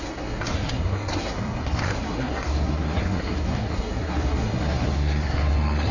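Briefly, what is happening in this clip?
A motor vehicle's engine running nearby.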